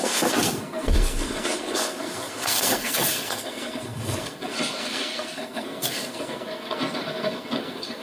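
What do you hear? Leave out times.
Hands working the straps and hardware of a heavy-duty nylon backpack.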